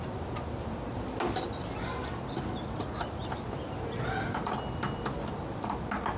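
Plastic clicks and knocks from a BMW engine's air filter housing as it is handled and refitted after a filter change: one sharp click about a second in, a quick run of small clicks later, and two more clicks near the end.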